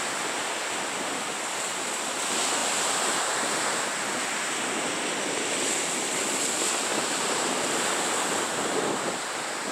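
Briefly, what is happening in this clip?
Small Gulf of Mexico waves breaking and washing up a sandy beach.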